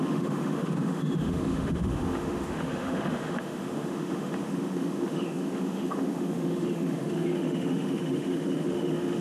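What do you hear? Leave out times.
A boat's motor humming steadily, with faint scattered ticks.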